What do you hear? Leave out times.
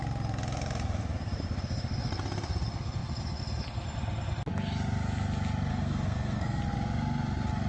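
Garden tractor engine running steadily under throttle as the tractor drives along a muddy trail.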